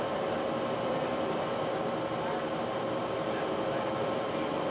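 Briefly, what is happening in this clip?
Bullard CNC vertical turning lathe turning its 56-inch four-jaw chuck table, with a steady whine from the spindle drive.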